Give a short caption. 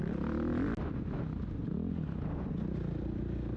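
Dirt bike engine being ridden hard off-road, its pitch rising and falling over and over as the throttle opens and closes.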